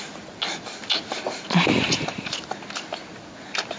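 A baby sucking and gumming on its own fingers: scattered wet smacking and clicking mouth sounds, with a brief grunt that drops in pitch about one and a half seconds in.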